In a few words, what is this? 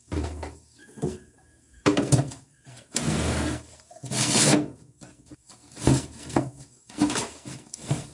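pouring water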